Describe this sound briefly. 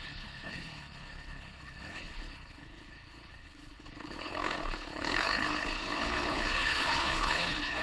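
Motocross bike engine heard from onboard, revving up and dropping back again and again as the rider works the throttle and gears over a rough dirt track.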